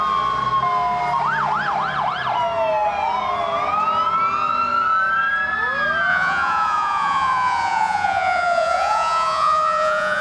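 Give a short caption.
Several fire-truck sirens wailing at once, their pitches rising and falling out of step with each other, over the low rumble of the passing fire trucks' engines.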